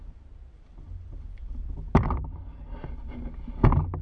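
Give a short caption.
Footsteps on wooden deck boards: four heavy knocks at uneven spacing, over a steady low rumble.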